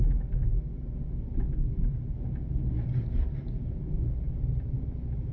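Car driving on city streets: a steady low rumble of engine and tyres, with a brief jolt just after the start and a short hiss about three seconds in.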